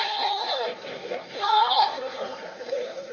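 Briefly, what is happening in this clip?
A person's high-pitched wailing cries, four drawn-out cries that often fall in pitch, over low murmuring voices.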